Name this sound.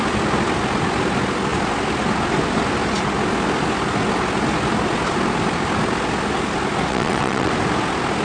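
background noise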